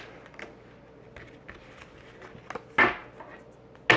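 Tarot cards being handled on a table: faint taps and sliding as cards are moved and gathered, with one louder slap of a card about three seconds in.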